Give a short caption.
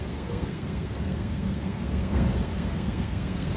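Steady low rumbling noise, like wind buffeting the microphone.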